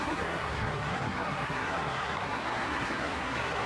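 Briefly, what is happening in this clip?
Steady roar of fast multi-lane highway traffic: tyre noise and engine hum of passing cars and trucks.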